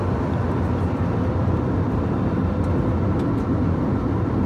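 Steady cabin noise of an airliner in flight: an even, loud low rumble that does not change.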